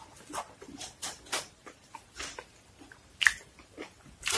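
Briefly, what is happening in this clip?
A person chewing food close to the microphone: irregular wet smacks and clicks of lips and mouth, with some crunching bites.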